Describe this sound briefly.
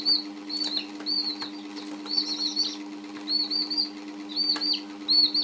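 Young chicks and a duckling peeping.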